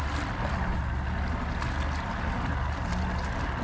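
Steady low rumble and water noise of a small boat moving on the river, with a few faint ticks.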